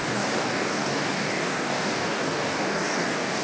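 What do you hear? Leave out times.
Steady rush of churning and running water from a public bath's jet baths.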